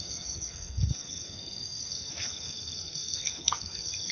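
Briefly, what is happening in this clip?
Chorus of insects trilling steadily at a high pitch, pulsing in a regular rhythm.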